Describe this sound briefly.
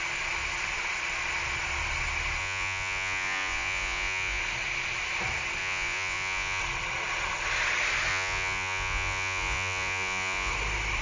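A fine shower spray of water hissing steadily and spattering onto garden foliage.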